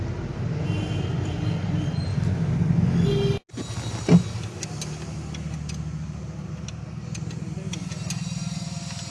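Spanner working on the diesel filter fittings of a Tata Indigo DICOR engine, making a few light metal clicks. The loudest click comes just under four and a half seconds in, right after a momentary dropout. A steady low hum runs underneath throughout.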